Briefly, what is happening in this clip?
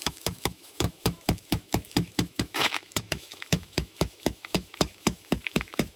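A mallet hammering a metal stake into gravel: a few soft taps.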